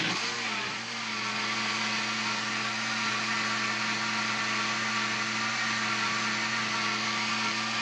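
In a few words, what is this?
blender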